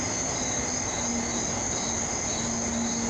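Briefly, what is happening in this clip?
Insects chorusing, crickets among them.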